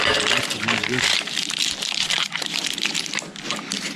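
Climbing rope and hardware rustling and scraping against tree bark as a climber handles the rope, with a brief wordless voice sound in the first second or so.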